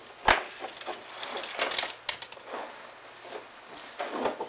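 Chimney inspection camera knocking and scraping against the clay flue tiles as it is pushed up the flue: one sharp knock about half a second in, then scattered clicks and scrapes.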